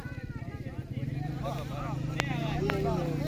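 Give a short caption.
A volleyball struck by players' hands: four sharp slaps.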